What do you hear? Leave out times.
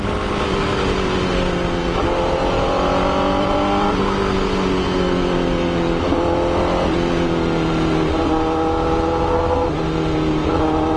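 Honda CBR1000RR-R Fireblade's inline-four engine running hard through an SC Project CRT exhaust while riding, its revs climbing and dropping with throttle and gear changes.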